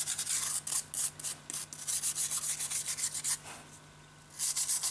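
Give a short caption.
A plastic spudger scraping old adhesive off a smartphone's display midframe in quick, repeated strokes.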